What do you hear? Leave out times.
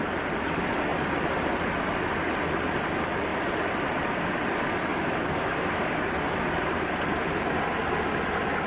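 River water spilling over a low weir and rushing through a shallow riffle: a steady, even rush that does not change.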